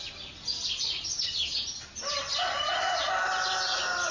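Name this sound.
rooster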